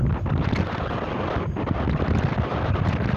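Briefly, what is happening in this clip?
Wind buffeting the microphone of a phone carried on a moving electric unicycle: a steady rush of noise strongest in the low end.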